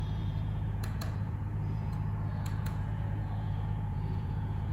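Two pairs of light clicks, about a second and a half apart: the Dell P2419H monitor's menu buttons being pressed and released to work its on-screen menu. Under them runs a steady low hum.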